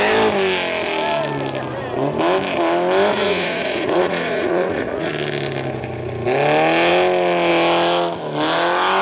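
Rally car engine revving hard through a hairpin. The pitch rises and falls repeatedly as the throttle is worked, then climbs and holds high in the last few seconds with a short dip shortly before the end.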